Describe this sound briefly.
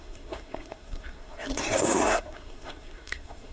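Close-miked eating of spicy tteokbokki with rice cakes, flat glass noodles and Vienna sausages: a steady run of wet chewing clicks and mouth smacks.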